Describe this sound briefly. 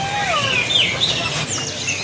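Many small caged birds chirping.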